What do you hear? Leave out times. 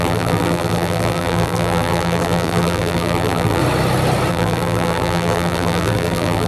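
Komatsu bulldozer's diesel engine running steadily.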